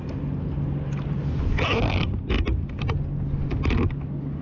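A steady low motor hum, with a short rushing noise about two seconds in and a few sharp knocks after it.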